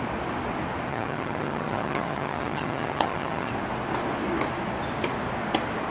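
Tennis rally practice: sharp pops of a tennis ball struck by racket strings, the loudest about three seconds in and again near the end, with fainter pops between them. A steady outdoor rush of background noise lies under them.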